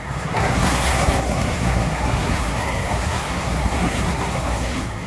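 East Midlands Railway Class 222 Meridian diesel multiple unit running past the platform. Its loud wheel and engine noise, with a deep rumble underneath, builds about half a second in, holds steady and eases off near the end.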